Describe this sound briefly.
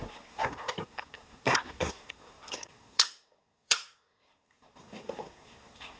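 Workshop clatter: metal tools and parts clinking, rattling and scraping in irregular bursts, with no steady machine running.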